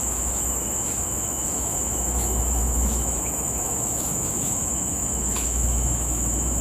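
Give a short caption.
Steady high-pitched chorus of insects.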